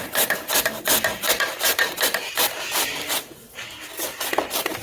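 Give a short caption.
Carrots being grated by hand on a metal grater.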